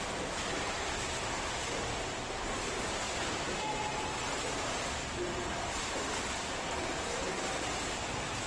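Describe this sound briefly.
Children swimming butterfly and front crawl in a pool: continuous splashing of arms and kicks against the water.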